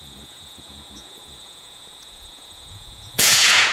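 A single rifle shot about three and a half seconds in, loud and sudden, dying away over about half a second; the shot misses the fallow deer. Before it, a steady high drone of insects.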